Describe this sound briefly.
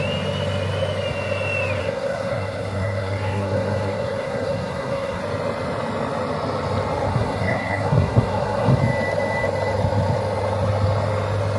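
Radio-controlled model excavators working: a steady motor hum.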